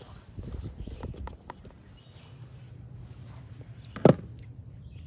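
Soft rustling of hands working a skinned chicken carcass on a table, then one sharp click from a pair of metal shears about three and a half seconds in.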